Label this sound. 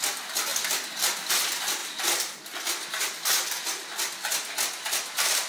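handling noise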